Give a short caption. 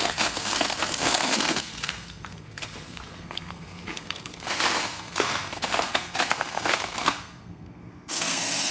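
Plastic packaging rustling and knocking as a bag of frozen shrimp is handled.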